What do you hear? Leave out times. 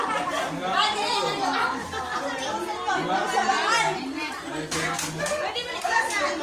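Several adults and children talking over one another in a room, a continuous mix of chatter with children's voices among it.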